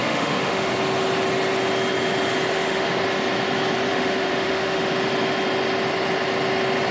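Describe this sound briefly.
Large diesel generator set running steadily: a loud, even engine drone with a steady hum held over it.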